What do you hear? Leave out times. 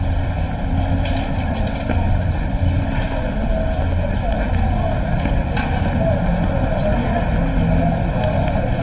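Ambience of a busy pedestrian shopping street: passers-by talking, over a steady low background rumble.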